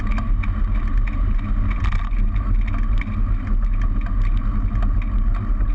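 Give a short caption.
Steady wind buffeting and road rumble on a bicycle-mounted camera's microphone while riding, with car traffic in the next lanes.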